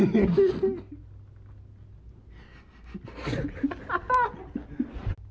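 A person's voice in two short wordless outbursts, one at the start and another about three seconds later, over a low steady hum.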